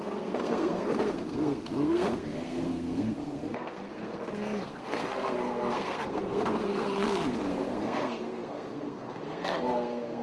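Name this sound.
jet ski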